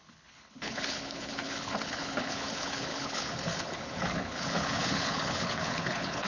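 HDT Hunter WOLF six-wheeled unmanned ground vehicle comes in about half a second in, its engine and drive running steadily as it climbs a steep slope. Its wheels make occasional sharp cracks and crackles in the dry leaf litter.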